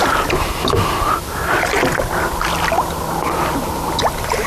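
Irregular small water splashes and light clicks around a skiff's hull as a hooked redfish is fought and reeled toward the boat.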